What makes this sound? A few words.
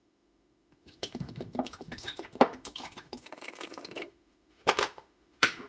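vehicle and dishes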